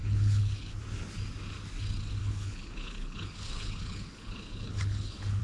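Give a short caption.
Orange-and-white cat purring close up as it is stroked on the head, a low rumble that swells and fades with each breath.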